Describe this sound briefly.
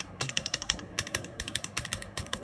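Typing on an IRON165 R2 custom mechanical keyboard with stock WS Red linear switches in a polycarbonate plate, gasket-mounted, with GMK keycaps. Keystrokes come in rapid bursts with short pauses.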